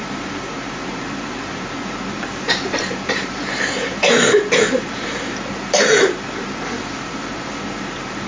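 A person coughing twice in the middle, each cough about half a second long, with a few smaller throat sounds just before, over a steady low room hum.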